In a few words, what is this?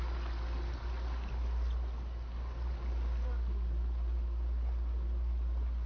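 motorboat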